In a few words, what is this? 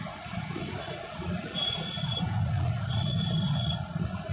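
car interior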